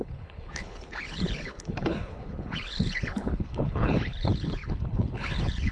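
Spinning reel being wound in against a hooked fish, with wind rumbling steadily on the microphone.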